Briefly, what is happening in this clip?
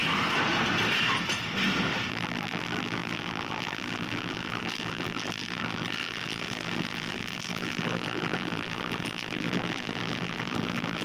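Passenger coaches rolling past on the track, their wheels clicking and clattering irregularly over rail joints. A low hum comes in at times.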